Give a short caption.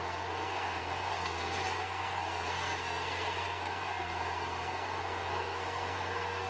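Tracked feller buncher's diesel engine running steadily at working revs as the machine travels and works its boom.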